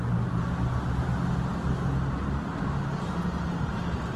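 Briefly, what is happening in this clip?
Steady road traffic from a busy multi-lane avenue below.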